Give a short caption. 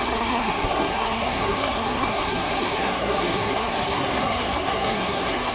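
Electric pressure-booster pump running steadily, a constant hum and rush, as it builds water pressure toward the pressure switch's cut-off point.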